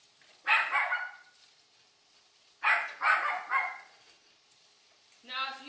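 A dog barking twice in the background, about two seconds apart, each bark short and sharp-onset.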